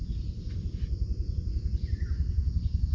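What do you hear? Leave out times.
Garden ambience: insects buzzing steadily at a high pitch.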